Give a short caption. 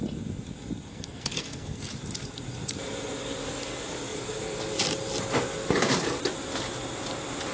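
Drink vending machine humming steadily, with clicks and metallic clinks as coins go in and a button is pressed.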